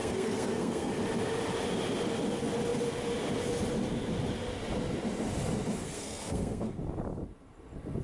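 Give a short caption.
A JR East 209 series electric multiple unit pulls out of the station. Its motor whine rises steadily in pitch as it accelerates, over wheels clattering on the rails.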